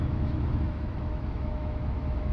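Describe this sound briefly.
Pakistan Railways GEU-40 diesel-electric locomotive running through under power at the head of a long freight train.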